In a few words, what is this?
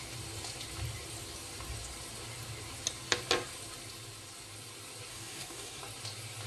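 frying pan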